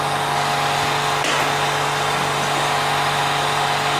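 Kitchen range hood fan humming steadily. A single sharp clink sounds about one and a half seconds in.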